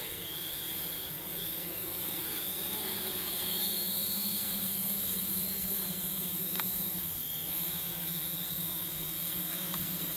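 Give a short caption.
Tarot 680 Pro hexacopter's six electric motors and propellers buzzing in flight, the pitch wavering as the motor speeds shift.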